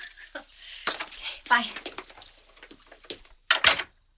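Dishes and utensils clinking and clattering in a string of light knocks, with a louder knock about four seconds in.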